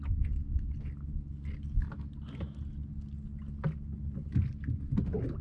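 Small fishing boat's engine idling steadily with a low hum, with scattered knocks and clicks over it, more of them in the last couple of seconds.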